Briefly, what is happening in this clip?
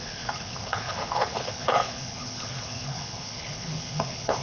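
Steel knife blade cutting into a wooden hand-drill hearth board.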